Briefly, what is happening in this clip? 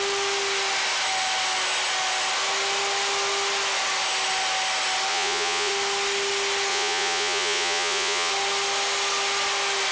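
Plunge router running at speed as it is pushed across a planing sled.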